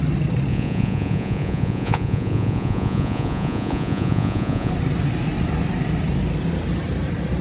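Steady low rumble of street traffic and idling engines, with a single sharp click about two seconds in.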